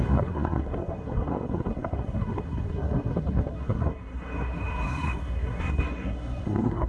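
Steady rumble and wind noise of a moving road vehicle, filmed from its window. A vehicle horn sounds a long honk about four seconds in, followed by a shorter one.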